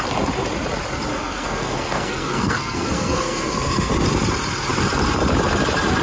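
Ford pickup truck running at low speed as it backs up close by, with wind buffeting the microphone.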